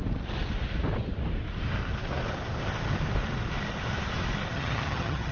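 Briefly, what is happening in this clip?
Wind buffeting the microphone while sliding fast down a groomed ski slope, with the hiss and scrape of edges on packed snow swelling and fading through the turns.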